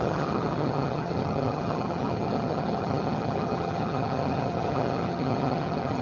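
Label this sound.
aquarium machinery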